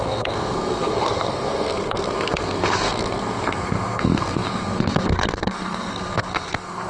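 Newborn cashmere goat kid sniffing and nuzzling at its mother's udder while seeking to nurse, with straw rustling. A quick run of sharp clicks and crackles comes about five seconds in, and a few more near the end.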